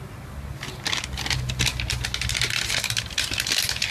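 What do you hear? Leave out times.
Plastic parts bag being handled and crinkled.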